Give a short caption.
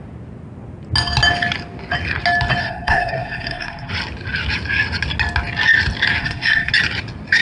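Metal spoon stirring and scraping through sticky glue slime in a glass bowl, repeatedly clinking against the glass with a short ringing after each knock.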